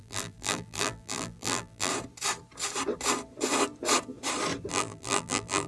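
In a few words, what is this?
violin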